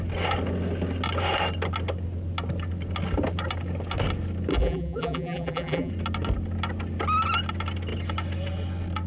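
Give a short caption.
A racing sailboat underway: a steady low rumble of wind and water on the boat and camera, with indistinct crew voices.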